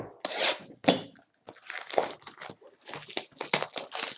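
Cellophane shrink-wrap being torn and crinkled off a sealed box of baseball cards, an irregular crackling, after a single knock at the start as the box is set down.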